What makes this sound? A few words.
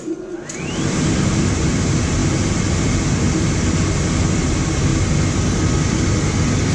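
burner blower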